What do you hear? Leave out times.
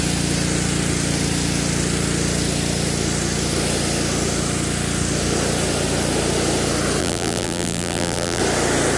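Gas-engine pressure washer running steadily, with the hiss of its spray jet.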